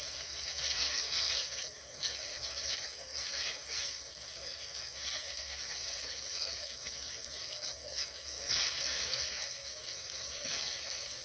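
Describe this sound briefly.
Flour-coated Black Sea gobies frying in oil in a pan: a steady sizzle.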